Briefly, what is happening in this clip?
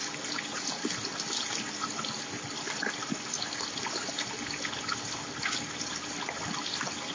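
A group of raccoons feeding from a bowl on a wooden fence shelf: faint, scattered small clicks, crunches and scrapes of eating and of claws shifting on the wood, with a few sharper clicks.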